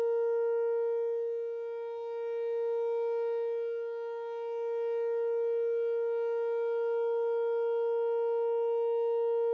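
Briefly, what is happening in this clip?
Whelen Vortex R4 rotating outdoor warning siren sounding its steady alert tone, loud, swelling and fading as the turning horns sweep past.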